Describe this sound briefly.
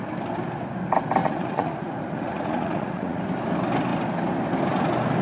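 A pair of Class 37 diesel locomotives passes close by at low speed with a train of coaches, their English Electric V12 engines purring.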